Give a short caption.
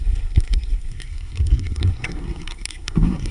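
Water gurgling and sloshing on a submerged camera, with a low rumble.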